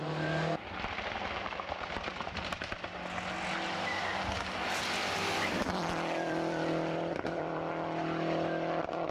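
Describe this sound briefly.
Lancia Delta Integrale rally car's turbocharged four-cylinder engine being driven hard. Its note climbs and drops repeatedly as it shifts through the gears.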